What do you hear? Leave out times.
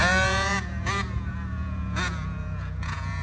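Two-stroke dirt bike engine revving high during a wheelie: two long rising revs.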